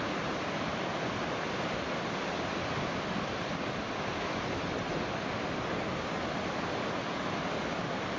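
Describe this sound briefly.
Steady rush of flowing water, an even noise at a constant level.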